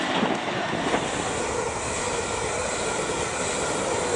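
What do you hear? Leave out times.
A suburban electric multiple unit passing along the main line.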